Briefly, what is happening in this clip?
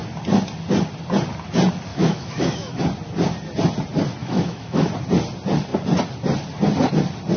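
Steam locomotive chuffing.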